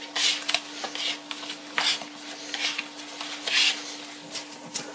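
Plastic dough scraper and hands scraping and pressing wheat starch dough on a worktop: short, irregular rasping scrapes, over a faint steady hum.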